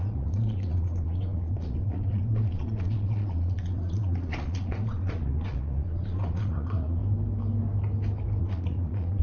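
Close-up chewing of a mouthful of raw shrimp dipped in spicy seafood sauce: wet mouth sounds and small crunches over a steady low hum. A sharp click comes near the end.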